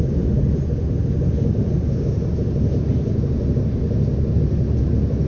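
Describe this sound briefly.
Steady low rumble inside a passenger car of an ES2G Lastochka electric train running along the track.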